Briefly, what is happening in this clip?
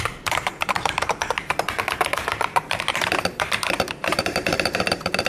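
Typing on an EPOMAKER Brick 87 tenkeyless mechanical keyboard.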